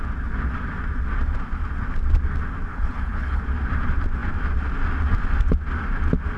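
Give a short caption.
Mountain bike riding fast over a dirt trail: a steady rumble of wind on the handlebar camera's microphone and tyres on dirt, with scattered clicks and rattles from the bike over bumps and gravel.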